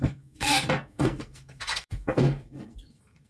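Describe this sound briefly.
Small cordless electric screwdriver driving screws into a plastic glue-gun housing.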